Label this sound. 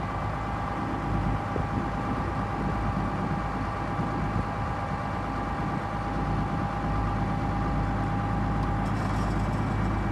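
tractor engine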